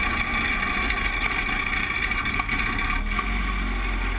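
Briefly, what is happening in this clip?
Go-kart engine running as the kart is driven, heard from a camera mounted on the kart, with wind buffeting the microphone. The engine note rises and falls in the later part as the throttle changes.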